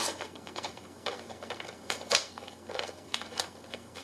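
Plastic packaging of metal duckbill hair clips being handled and opened: crinkling and clicking in a string of short bursts.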